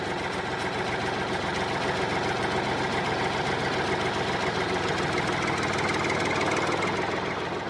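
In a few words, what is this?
engine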